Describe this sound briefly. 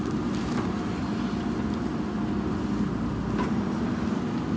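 JCB 3DX backhoe loader's diesel engine running steadily under load while the backhoe arm digs and lifts soil, with a few short, faint knocks spread through.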